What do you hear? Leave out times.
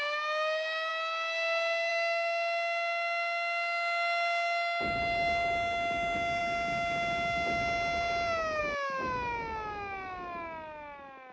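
A civil-defense-style siren sounds, marking the moment of Indonesia's independence proclamation.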